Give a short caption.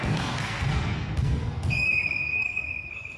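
Gym noise from a volleyball game.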